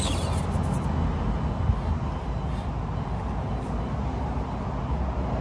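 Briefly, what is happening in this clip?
Axial SCX24 micro RC rock crawler's small electric motor and gears running as it crawls over rocks, with a few sharp clicks of the truck against stone.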